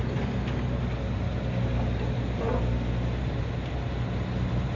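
Steady low hum of an engine running, with a brief tap about two and a half seconds in.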